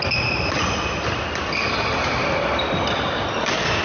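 Badminton rally: several sharp racket hits on the shuttlecock, the loudest near the end, with sneakers squeaking briefly on the wooden court floor between them.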